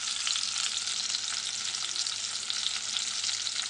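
Onion wedges frying in hot mustard oil in an iron kadai, a steady crackling sizzle, while a spatula stirs them.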